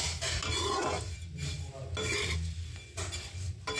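A metal spatula scraping and turning flattened rice (chura/poha) over in a metal kadhai, in several strokes. The strokes are loudest in the first second and again near the end. The rice is being dry-roasted in a little oil until it turns crisp.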